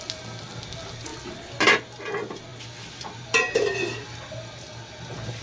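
Aluminium pan lid knocking against the frying pan twice, about one and a half seconds in and again a couple of seconds later, the second knock with a brief metallic ring. Faint sizzling and a low steady hum run underneath.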